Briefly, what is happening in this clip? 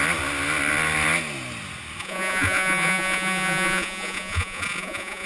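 Motocross bike engine heard from the rider's helmet, revving up and dropping off again and again as the rider works the throttle around the track.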